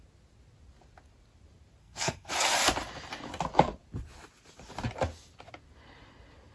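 A VHS cassette slid out of its cardboard sleeve: a scraping rustle of plastic against cardboard about two seconds in, then a few light plastic knocks and handling sounds as the tape is lifted out.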